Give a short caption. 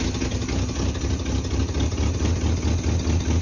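Rollback truck's engine running just after starting, a steady low rumble with a fast even pulse.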